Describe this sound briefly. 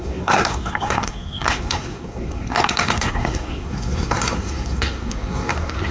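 A dog chewing and mouthing a plastic bottle: irregular crackling and crinkling clicks of the plastic, some single, some in quick clusters.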